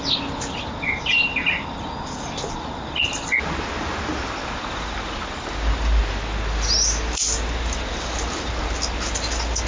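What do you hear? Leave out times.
Small birds chirping in short, scattered calls.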